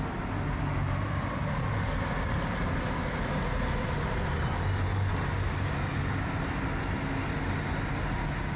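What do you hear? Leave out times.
Steady low rumble of city traffic coming through an open window.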